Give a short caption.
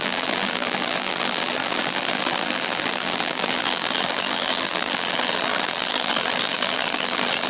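Jungle stream water rushing in a steady, even hiss.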